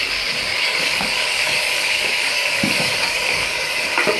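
Raw chicken pieces sizzling in hot oil with browned onions and ginger-garlic paste in a steel pot, a steady frying hiss with a few light knocks.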